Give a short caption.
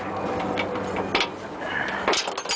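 An engine idling steadily under light metallic clinks.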